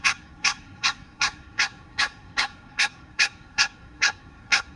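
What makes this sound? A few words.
goose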